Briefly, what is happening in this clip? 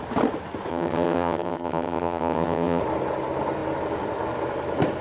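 Rad Power Bikes RadRover fat-tire electric bike rolling slowly over grass and onto stone paving, with a faint steady hub-motor hum.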